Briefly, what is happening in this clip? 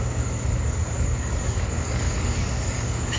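Insects trilling steadily in one continuous high-pitched tone, over a constant low rumble.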